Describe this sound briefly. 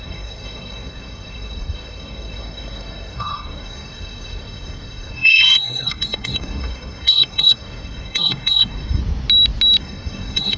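Return-to-home alert of a DJI Mavic Mini's flight controls.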